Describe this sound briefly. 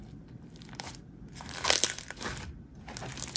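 Fluffy slime packed with foam beads being stretched, squeezed and pressed by hand, giving a dense run of small crackles and clicks.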